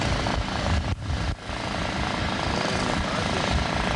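Off-road competition car's engine running hard at high revs, a steady mechanical din across the track, cutting out briefly twice a little over half a second in.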